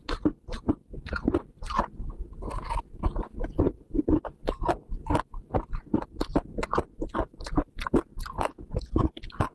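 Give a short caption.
Freezer frost being chewed.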